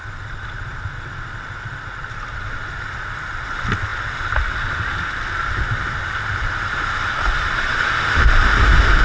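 River water rushing and splashing around a canoe, getting louder as the boat runs down a small rapid, with heavier low rumbling near the end.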